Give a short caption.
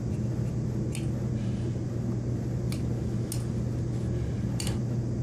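Large tailor's shears cutting through suit lining cloth.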